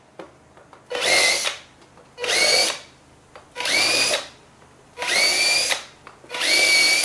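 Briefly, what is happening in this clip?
Cordless drill boring pilot holes through a thick softwood block: a long run of the motor under load, its pitch wavering, with one short break.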